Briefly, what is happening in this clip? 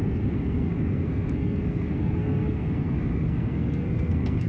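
Airbus A320 cabin noise on approach: the steady rush of the engines and airflow heard inside the cabin.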